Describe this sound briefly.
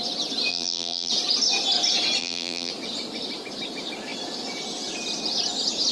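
Small birds chirping and twittering, high-pitched, rapid and continuous.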